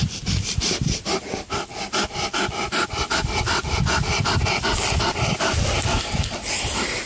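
A young Central Asian Shepherd Dog panting rapidly and evenly through its open mouth, about four to five breaths a second, winded after play.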